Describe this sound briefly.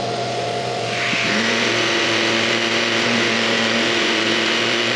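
Wood lathe turning a cherry scoop while a small electric sander is pressed against the spinning bowl: a steady motor whine under a continuous sanding hiss.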